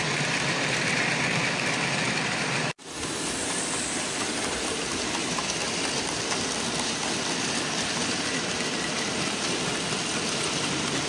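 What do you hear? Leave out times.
OO gauge model freight train rolling along the track: a steady rumble and clatter of the wagons' wheels on the rails.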